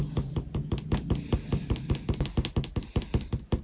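Kneaded eraser dabbed rapidly on a charcoal drawing on paper, a quick run of soft taps at about six a second, lifting charcoal to bring out highlights.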